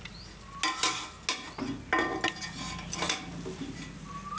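A metal perforated skimmer stirs and lifts cooked dum biryani rice in a metal pot. It scrapes and clinks against the pot several times.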